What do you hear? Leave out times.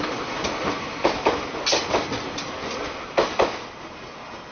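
JR East E001 series TRAIN SUITE Shiki-shima passing, its wheels clicking over rail joints in a steady clickety-clack under the running noise.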